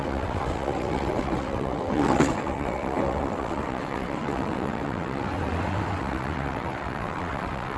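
CTA Blue Line 2600-series rapid-transit train pulling away from the station, its wheels clacking over the rail joints as it recedes. There is one sharp clack about two seconds in.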